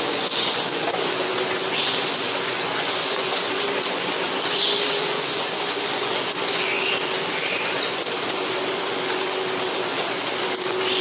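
Steady rain falling on forest foliage, with single heavy drops tapping sharply on leaves now and then, and a few short bird calls scattered through.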